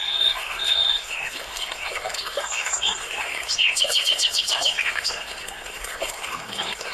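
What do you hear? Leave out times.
Small songbirds calling in quick series of short, sharp chirps, with scattered higher single notes.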